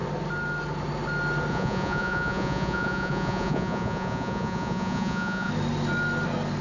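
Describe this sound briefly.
Komatsu D85EX-15 bulldozer's six-cylinder diesel engine running steadily, its note shifting slightly a few times.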